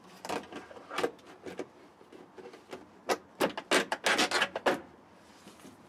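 Plastic B-pillar trim of a 1988 Austin Maestro being handled and pushed into place: a series of sharp clicks and knocks, thickest between about three and five seconds in.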